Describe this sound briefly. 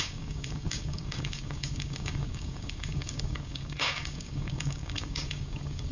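Wood logs burning in a fireplace, crackling continuously over a low steady rumble, with three sharp, loud pops spread through.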